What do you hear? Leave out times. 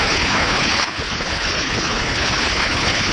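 Steady rush of wind buffeting the microphone of a camera on a motorcycle at highway speed in heavy rain, mixed with the hiss of rain and the wet road.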